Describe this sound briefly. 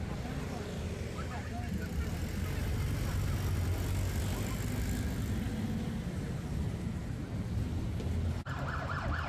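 Engine and road noise heard from the open back of a moving songthaew (baht bus) in traffic.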